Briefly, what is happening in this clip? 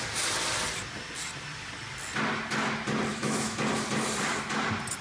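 Socket ratchet clicking in quick strokes while the two bolts holding a 1965 Mustang's starter relay are backed out.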